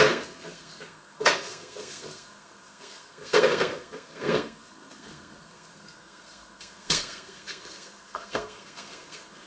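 A series of knocks and clunks from things being handled in a kitchen, about six spread over several seconds, the first the loudest.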